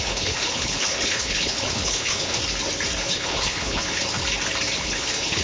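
Small garden waterfall running steadily, water pouring down an artificial rock wall and splashing into a pond.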